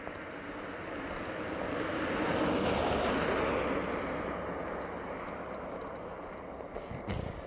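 A car passes on a wet, slushy road, its tyre hiss and engine swelling to a peak about three seconds in, then fading slowly as it drives away. A short thump near the end.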